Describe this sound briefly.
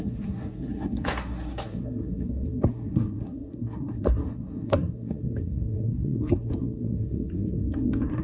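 Handling noise with a few sharp knocks over a low steady hum: the phone being moved and tools being handled, with no impact wrench running.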